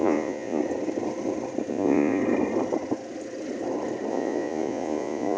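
Motor vehicle driving along an unpaved track: steady engine noise mixed with road and wind rumble.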